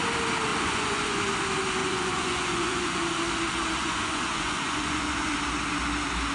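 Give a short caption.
Rolls-Royce Trent 895 turbofan on a Boeing 777 running on the ground with a loud rush and a steady high whine.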